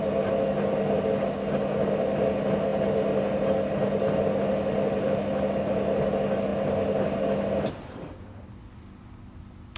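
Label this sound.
washing machine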